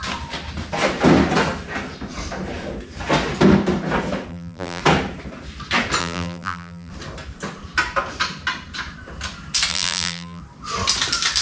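Metal tools clattering and knocking as a steel tool chest is rummaged through, with two sharper knocks about a second and a half and three and a half seconds in. From about ten and a half seconds in, a fast, even rattling begins: a paint marker being shaken, its mixing ball clicking inside.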